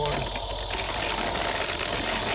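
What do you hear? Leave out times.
A steady insect chorus shrilling in the grass.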